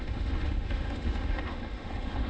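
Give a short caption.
Mountain bike riding down a dirt singletrack: steady low rumble of wind on the microphone and tyres rolling over dirt and gravel, with an occasional knock from the bike going over bumps.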